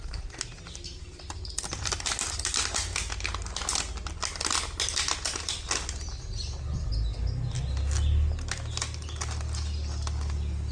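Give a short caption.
Clear plastic blister pack of doll accessories crinkling and crackling as it is handled, in irregular clusters of sharp crackles.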